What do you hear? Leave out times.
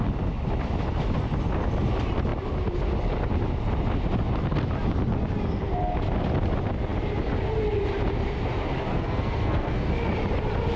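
Electric suburban local train running at speed, heard from on board: a steady, loud rumble of the wheels on the track.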